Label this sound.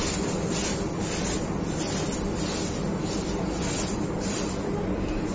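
broom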